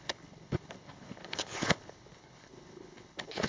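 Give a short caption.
Domestic cat purring, with a low rumble running close to the microphone while it is stroked. Scratchy rustles and clicks of a hand moving over the fur and bedding break in.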